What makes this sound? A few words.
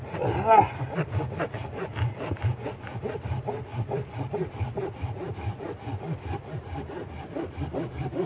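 hand saw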